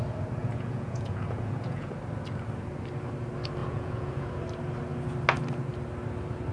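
Small crackles and clicks of fingers peeling the shell off a cooked shrimp over a steady low background hum, with one sharper click late on.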